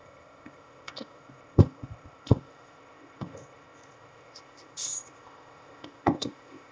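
Scattered clicks and light knocks as the parts of a Milwaukee portable band saw are handled and wiggled to check whether they are loose, about half a dozen in all. A faint steady hum runs underneath.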